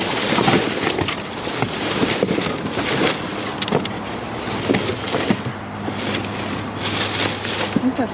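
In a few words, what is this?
plastic bags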